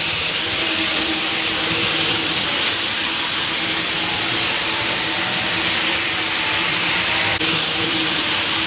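N scale model trains, a Kato TGV Lyria Euroduplex and a diesel with tank wagons, running on the track: a steady whir and hiss of motors and small wheels on the rails, with a faint hum. A single faint click about seven and a half seconds in.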